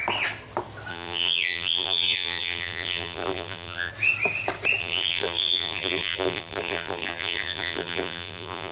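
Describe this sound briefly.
A utensil scraping and knocking in a plastic basin of thick homemade soap paste.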